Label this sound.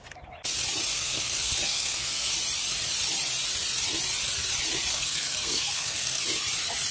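spray can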